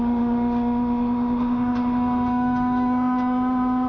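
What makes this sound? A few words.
race car engine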